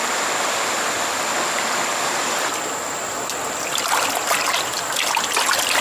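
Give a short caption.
Steady trickle of water running into a muddy, water-filled pit.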